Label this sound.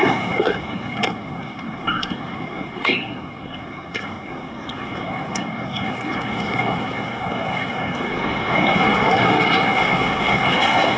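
pouring coffee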